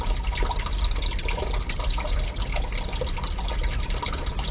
audresseles, meeresufer bei ebbe, wasserrückfluss
morgens am meeresufer bei ebbe, wasserrückfluss in der steinigen ebbelandschaft
fieldrecordings international:
social ambiences, topographic fieldrecordings